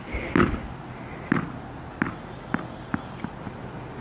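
Something bouncing on concrete: six sharp knocks coming faster and fainter, the first the loudest, as it settles.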